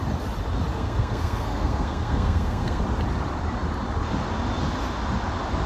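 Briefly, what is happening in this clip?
BR Standard Class 4MT steam locomotive approaching, heard as a steady low rumble.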